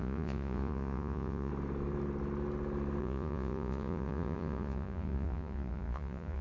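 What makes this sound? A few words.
car engine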